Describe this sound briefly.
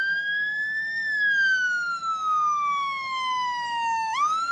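Irish fire engine sirens in a run of cut-together clips.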